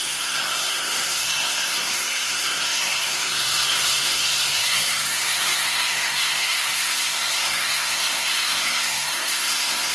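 Ryobi ONE+ cordless track saw, fitted with a Diablo blade, running steadily while it is fed slowly through a stack of four sheets of 15/32-inch plywood. From about a third of the way in until near the end, the motor note drops lower and the cutting gets a little louder as the blade works under heavier load.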